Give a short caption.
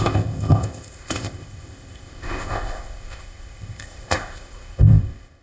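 Metal spoon scraping and clinking against a frying pan while roasted chestnuts are scooped out, with irregular knocks and clatter as the chestnuts are dropped into a paper cone.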